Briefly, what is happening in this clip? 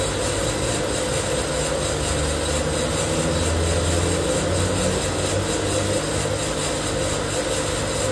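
Probat Probatone P12 Series 2 coffee roaster running during a roast: the drum turning with beans tumbling inside, and its fans and burner making a steady hum and rush with a few constant tones.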